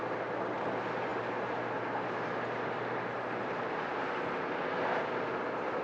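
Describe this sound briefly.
Steady road and engine noise inside a moving car's cabin, with a low engine hum that fades in and out.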